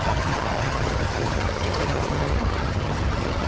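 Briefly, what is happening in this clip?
Sea waves washing against the rocks, swelling and easing, with wind buffeting the microphone in low rumbles.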